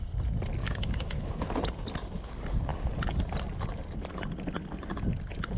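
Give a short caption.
Mountain bike riding down a rough natural trail: tyres grinding over loose rock and gravel, with frequent sharp rattles and knocks from the bike over bumps. Wind buffets the microphone in an uneven low rumble.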